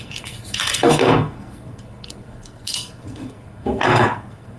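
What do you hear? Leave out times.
Hand work on small metal tool parts.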